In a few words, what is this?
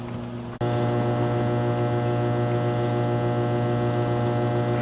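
hum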